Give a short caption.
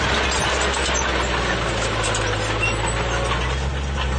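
Bulldozer's diesel engine running with a steady low drone, swelling several times into louder stretches of clanking and scraping as the machine works and pushes dirt.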